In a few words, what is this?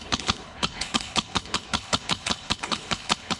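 airsoft rifle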